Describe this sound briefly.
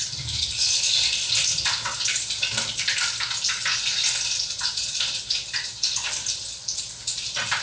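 Zucchini fritters frying in hot oil, a steady sizzle with frequent small crackling pops.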